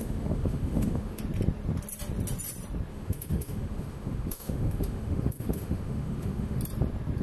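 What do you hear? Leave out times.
Small metal parts and a spanner clinking irregularly while a rotary diesel injection pump's governor linkage is worked on by hand, over a steady low rumble.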